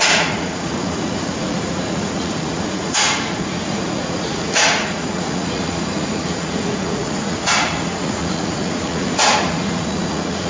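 Wind tunnel fan and airflow running steadily with a low hum, broken by five short, loud bursts of noise at uneven intervals.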